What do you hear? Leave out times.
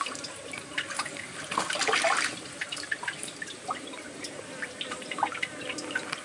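Water splashing and dripping as hands rinse and work a skinned snake in a shallow stream: irregular sharp splashes and drips over a faint steady trickle.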